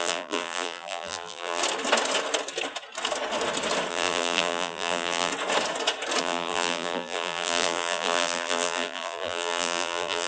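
Hailstones hitting a car's roof and windscreen, heard from inside the car: a dense, continuous clatter of many small impacts.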